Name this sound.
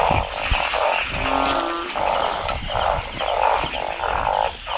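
frogs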